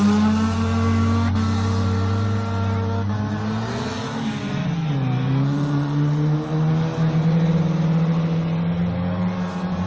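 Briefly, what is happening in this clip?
Several modified stock cars of up to 1800 cc racing on a dirt track, their engines revving up and falling back over and over as they accelerate and lift through the corners, several engines overlapping at once.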